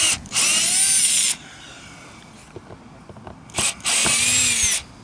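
Cordless drill driver backing screws out of a test panel: two pairs of whirring runs, each a quick blip followed by about a second of running, the motor pitch rising and falling.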